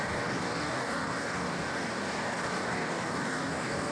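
High-reach demolition excavator working its crusher jaws on a concrete building, heard as a steady, even rumble and hiss of machinery, water spray and crumbling debris, with no single crash standing out.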